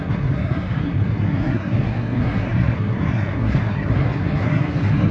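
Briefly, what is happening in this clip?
Double-stack intermodal well cars of a freight train rolling past close by: a steady rumble of steel wheels on rail with clickety-clack over the rail joints.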